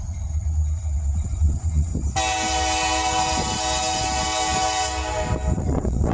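Diesel locomotive of an approaching Wheeling and Lake Erie freight train sounding one long horn blast of several notes at once, lasting about three seconds and starting about two seconds in, over the train's low rumble.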